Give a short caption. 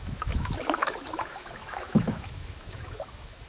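A canoe being paddled.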